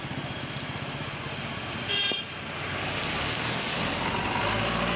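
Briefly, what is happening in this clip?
JCB 3DX backhoe loader's diesel engine running steadily as the machine drives along the road, with passing motorcycles.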